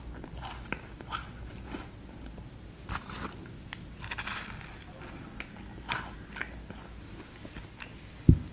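A coffee bun with a crisp topping being bitten and chewed, with scattered crunches and crackles. A single sharp thump about eight seconds in.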